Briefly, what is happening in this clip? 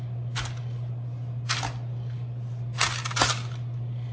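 A metal spoon scraping seeds and stringy pulp out of a halved raw spaghetti squash: soft irregular scrapes and tearing sounds.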